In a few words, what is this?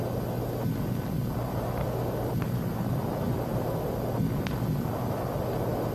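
battle rumble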